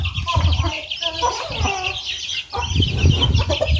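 Free-ranging chickens feeding: hens clucking and a brood of chicks peeping with many short, high chirps that run on without a break.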